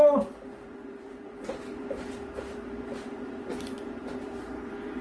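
A steady hum with a few soft, scattered pops and clicks from a pot of kimchi stew heating on a tabletop cooker.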